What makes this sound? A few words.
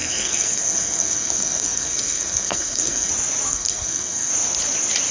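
insects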